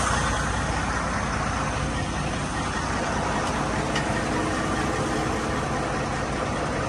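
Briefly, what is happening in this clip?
Heavy-equipment diesel engine running steadily.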